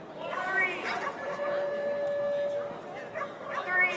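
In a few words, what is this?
dog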